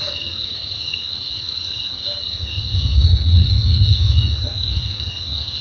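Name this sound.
insects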